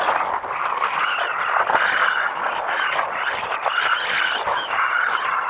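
Steady road and traffic noise heard while riding along a city street, a continuous rushing hiss that rises and falls without letting up.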